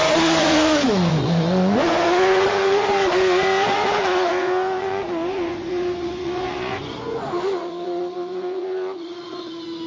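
Fuga 1000 racing prototype's engine launching from the start. The revs sag sharply about half a second in, then climb back, and the engine pulls at high revs with a couple of brief dips, growing fainter as the car draws away.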